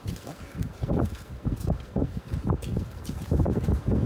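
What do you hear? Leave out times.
Wind buffeting the microphone in irregular gusts.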